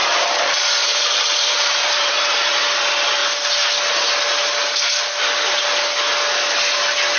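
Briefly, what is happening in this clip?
Vacuum cleaner running steadily with a constant whine, with some rubbing and a few light knocks as dust is wiped off a desktop computer case.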